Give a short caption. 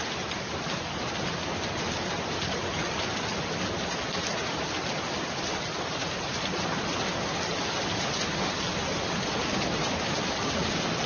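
Steady rainfall: an even hiss of rain with faint scattered ticks of individual drops.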